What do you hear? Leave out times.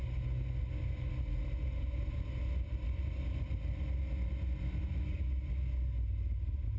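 Smart Roadster's turbocharged three-cylinder engine heard from inside the cabin, driven hard: loud low rumble with the revs rising and falling through the gears, over steady road and wind noise.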